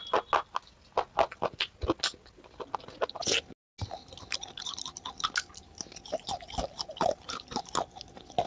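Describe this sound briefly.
A person crunching and chewing clay close to the microphone: many sharp, crisp bites and chews, broken by two brief gaps where the audio cuts between clips.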